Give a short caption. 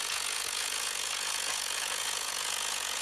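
The timer of a Milton Bradley Numbers Up game running with a steady mechanical buzz during a countdown. Plastic pegs click now and then as they are pushed into the board's holes.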